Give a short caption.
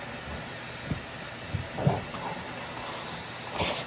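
Dogs yipping and barking a few times while they bite and tug at a vacuum cleaner wand.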